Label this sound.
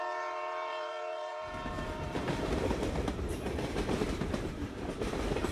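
train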